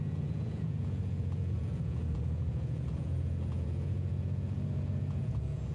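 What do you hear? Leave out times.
Volvo B7TL double-decker bus's diesel engine and driveline heard from inside the passenger saloon.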